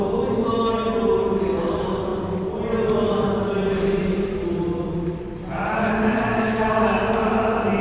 Gyumri, Arménie - Holy mysteries (sacraments)
Orthodox Deacon and Priest sing during the first part of the church service : preparing the sacraments. Everyone is moving into the church, so people make a lot of noise.
Gyumri, Armenia, 9 September, ~09:00